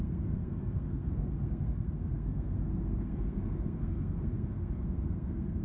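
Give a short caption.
Cabin noise of a Boeing 737-800 taxiing after landing: a steady, loud low rumble from its CFM56 engines at idle and the rolling airframe.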